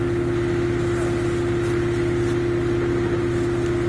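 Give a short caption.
Skid steer loader's engine running steadily at a constant pitch.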